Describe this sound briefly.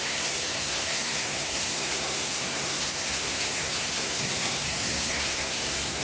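Heavy monsoon rain pouring steadily onto grass, puddles and a paved path: a dense, even hiss of downpour.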